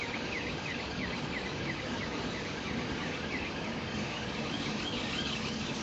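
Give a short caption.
Wheels of a Class 390 Pendolino electric train squealing as it moves slowly over curved pointwork.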